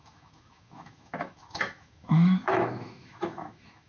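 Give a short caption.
Light clicks and taps of a scooter's charging relay and its plastic wiring connector being handled and unplugged.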